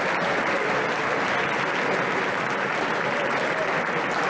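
Large theatre audience applauding at a curtain call: dense, continuous clapping that holds steady in level.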